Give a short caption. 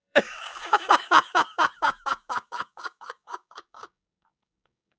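A young man laughing hard.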